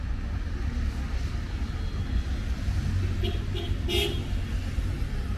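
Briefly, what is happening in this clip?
City road traffic: a steady low rumble of vehicle engines.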